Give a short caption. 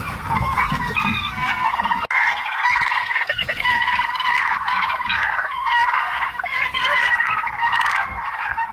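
A flock of domestic turkeys gobbling and calling, many voices overlapping.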